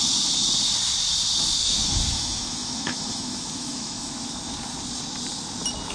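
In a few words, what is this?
insects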